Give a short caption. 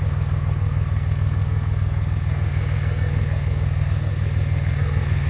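The 5.9-litre Cummins inline-six turbo diesel of a 2006 Dodge Ram 2500 idling steadily with a low rumble.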